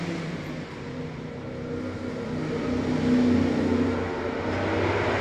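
Motorcycle engine running, the revs rising briefly about three seconds in and then settling back.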